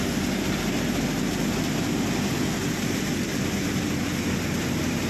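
A tractor-driven Shri Ganesh grain thresher running steadily under load, the tractor engine and the spinning threshing drum together making a continuous low drone.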